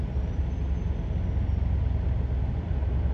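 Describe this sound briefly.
Semi-truck diesel engines running low and steady.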